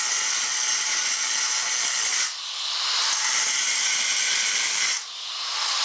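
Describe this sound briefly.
Handheld angle grinder cutting into a granite countertop along a round sink outline: a steady high whine over a loud hiss.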